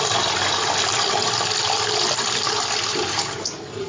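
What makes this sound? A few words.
running water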